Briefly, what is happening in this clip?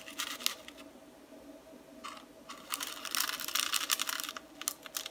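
Clear cup pressing mounds of shredded kunafa dough flat on parchment paper.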